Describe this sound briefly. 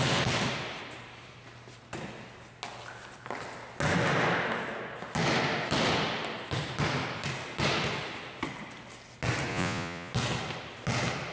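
Volleyball being struck and bouncing off the hardwood gym floor.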